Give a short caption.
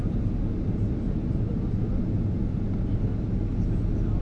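Steady cabin rumble of an Airbus A340-300 on approach, heard from a seat beside the wing: low engine and airflow noise from its CFM56-5C turbofans, with faint whistling tones that drift slowly in pitch.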